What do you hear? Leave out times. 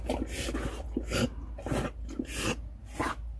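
A dog lapping and slurping noodle soup from a metal pan.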